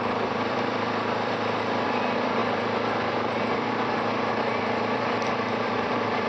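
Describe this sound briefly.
Arctic Cat 700 TRV ATV's single-cylinder four-stroke engine running steadily while the quad is ridden along a trail.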